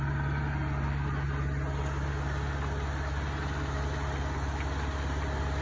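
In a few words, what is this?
construction machine engine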